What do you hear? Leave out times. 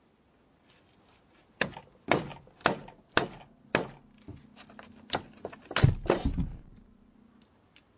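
A steel screwdriver pries and knocks at the hard plastic case of an old Makita stick battery pack, giving a series of sharp clicks, knocks and cracks.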